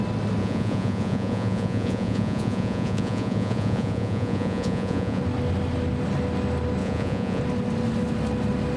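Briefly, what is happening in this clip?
Cabin noise inside a Boeing 767-300 taxiing after landing: a steady low rumble from the engines at taxi power, with a steady hum.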